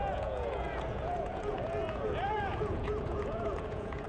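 Several men's voices shouting and calling out across an outdoor football practice field, over a steady low rumble.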